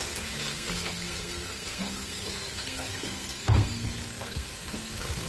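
Diced peppers dropped into hot coconut oil in a Crockpot Express pot on its sear/brown setting, setting off a sudden steady sizzle that carries on as they fry. About three seconds in there is a single sharp knock, the loudest sound here.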